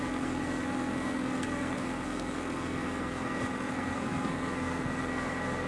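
Car engine idling steadily, just jump-started from a lithium jump starter pack.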